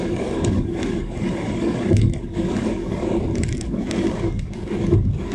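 Road and engine noise heard inside a moving car's cabin: a steady low rumble with a faint hum, scattered light clicks and rattles, and two louder low thumps, about one and a half and four and a half seconds in.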